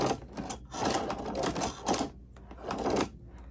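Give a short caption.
Hand-cranked walking-foot cobbler sewing machine stitching waxed leather.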